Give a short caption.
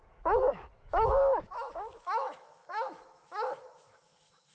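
Blood-trailing hound baying a wounded buck.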